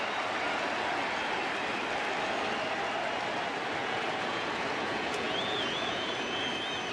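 Steady noise of a large baseball stadium crowd cheering and yelling on a two-strike count, with high whistles over it in the last few seconds.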